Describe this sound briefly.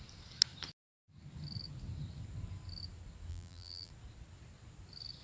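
Steady high-pitched insect drone.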